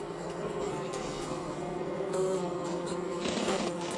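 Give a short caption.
Bumblebees buzzing inside their nest.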